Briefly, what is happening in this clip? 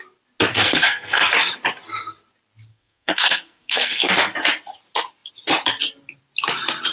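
A deck of tarot cards shuffled by hand.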